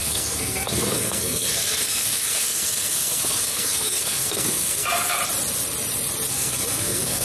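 Paneer and vegetables sizzling in a hot wok over a gas burner, with a metal ladle scraping and knocking against the pan during stir-frying. A few louder ladle strokes stand out about half a second in and again about four and a half seconds in.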